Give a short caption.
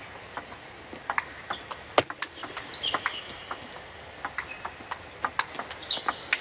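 Table tennis rally.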